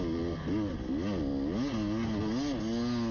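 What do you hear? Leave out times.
Enduro dirt bike engine heard on board, its revs rising and falling over and over as the rider works the throttle and gears on a dirt track, over a steady rush of wind and ground noise.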